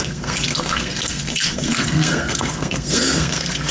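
Water sloshing and dripping as a plastic gold pan of paydirt is swirled and dipped in a tub of water, with scattered small drips and splashes and a louder wash about three seconds in.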